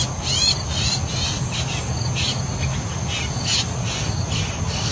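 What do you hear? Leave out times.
Long-tailed shrike calling.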